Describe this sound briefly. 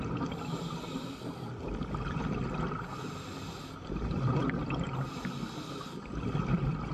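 A scuba diver breathing through a regulator, heard underwater: a low rumble of breath through the demand valve.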